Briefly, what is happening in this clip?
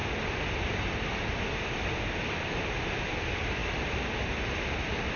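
Heavy streams of water pouring from the square concrete spouts of a large fountain and falling into its pool: a steady rushing splash that does not change.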